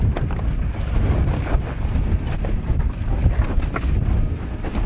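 Wind buffeting the microphone over the low rumble of a Toyota 4Runner crawling slowly over rocks, with a few sharp clicks scattered through.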